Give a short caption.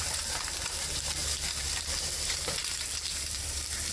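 Chopped bacon sizzling and crackling in a small frying pan over an alcohol burner, with a utensil stirring and scraping the pieces around the pan. The sizzle is steady, with many small spits and crackles through it.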